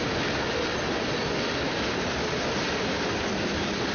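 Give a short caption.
A freight train's covered hopper cars rolling past: a steady, loud rumble and rattle of steel wheels on the rails.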